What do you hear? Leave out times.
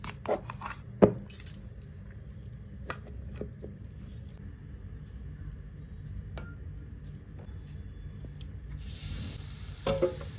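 Scattered clinks and knocks of steel kitchenware being handled, over a low steady hum.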